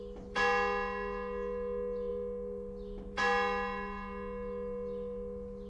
church bells at 3pm in Borschemich, a nice village in the west of germany, over 1100 years old. as many others in this area, this village will be destructed soon, eaten by the growing Garzweiler brown coal mining in the east. it's almost abandoned, only a few people left.
Erkelenz, Germany, 3 April 2012, 15:00